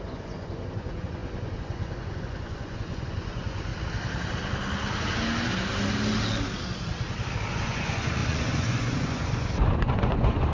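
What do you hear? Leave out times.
A vehicle driving along a highway: steady engine and road noise.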